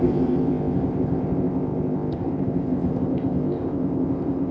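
Steady cabin noise of an airliner in flight, heard from a window seat: an even, deep rush of engine and airflow noise.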